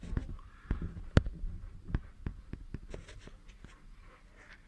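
Irregular light clicks, taps and scraping of hands handling plastic bottles, with one sharper tap about one and a half seconds in and softer rustling later.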